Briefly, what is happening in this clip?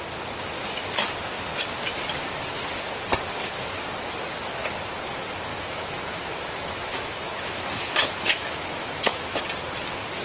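Steady high drone of insects.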